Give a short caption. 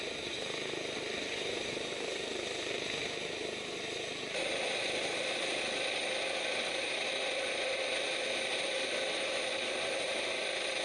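Rescue helicopter's turbine engine and rotor running steadily as it lifts off and climbs away, with a thin high whine.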